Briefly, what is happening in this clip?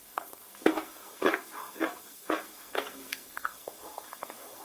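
Close-miked crunching and chewing of water-soaked, fully roasted nakumatt pieces.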